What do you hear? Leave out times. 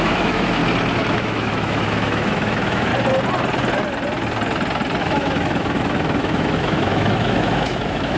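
SUV engines running as the cars pull away, mixed with a crowd's overlapping voices.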